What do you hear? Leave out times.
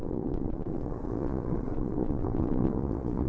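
Wind buffeting the camera microphone while riding fast down a ski slope, a loud steady low rumble, with the scrape of snow underneath.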